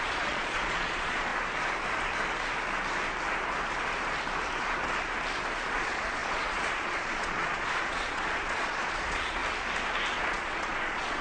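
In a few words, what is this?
applause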